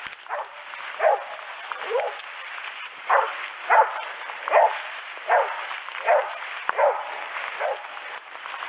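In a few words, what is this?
dog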